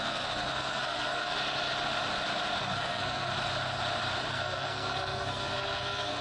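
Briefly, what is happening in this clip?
Motorcycle engine running at cruising speed with steady wind and road noise.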